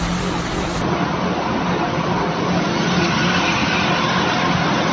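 An ambulance van driving through fast-flowing muddy floodwater: the water rushes and churns against the vehicle while its engine runs. The rushing grows a little louder and brighter about three seconds in, as the van throws up spray.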